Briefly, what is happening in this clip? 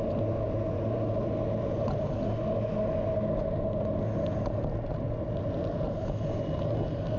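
Steady rumble of a bicycle in motion, tyre noise mixed with wind.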